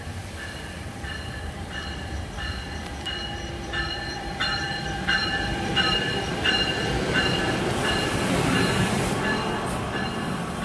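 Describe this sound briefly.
NJ Transit commuter train, led by an ALP-45DP locomotive, rolling into the station and passing close by, with steady rail rumble and wheel squeal.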